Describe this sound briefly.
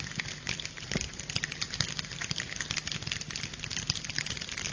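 A choir imitating rain with their hands held up to microphones: many hands rubbing and clicking together into a dense, rain-like patter of fine ticks that grows steadily louder.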